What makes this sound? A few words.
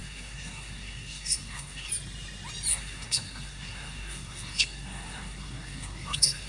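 animal calls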